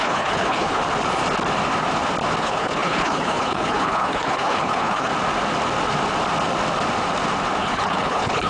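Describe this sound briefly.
Steady road and wind noise of a car driving at about 80 km/h on a motorway, heard inside the cabin.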